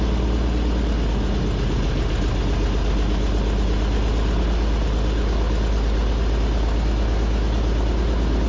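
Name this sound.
airboat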